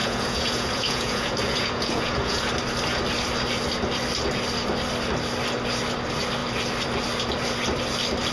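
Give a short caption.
Handheld shower head spraying a steady stream of water into an Old English Sheepdog's long wet coat in a bathtub, rinsing out conditioner.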